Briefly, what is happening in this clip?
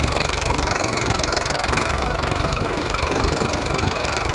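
Tractor diesel engine running steadily with a clattering knock.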